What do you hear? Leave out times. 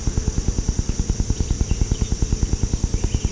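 A steady high drone of insects, with faint scattered chirps.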